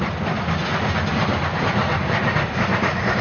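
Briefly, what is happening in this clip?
Loaded coal hopper cars of a CSX freight train rolling past: a steady rolling noise from the steel wheels on the rails.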